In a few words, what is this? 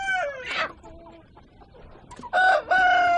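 chicken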